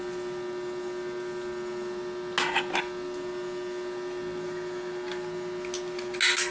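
Steady electrical mains hum, with two short clicks about two to two and a half seconds in and a louder click followed by a smaller one about six seconds in.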